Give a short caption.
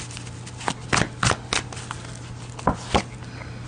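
A tarot deck shuffled by hand: a series of irregular, sharp card clicks and snaps. A faint steady low hum runs underneath.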